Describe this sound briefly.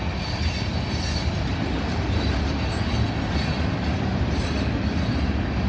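Freight train cars rolling past.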